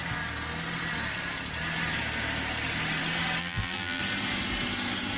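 Small farm tractor's engine running steadily as the tractor drives along.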